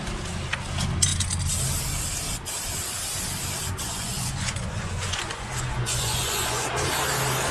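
Aerosol spray paint can hissing as paint is sprayed onto a wall, in long bursts broken by a few short pauses between strokes. A low rumble runs underneath.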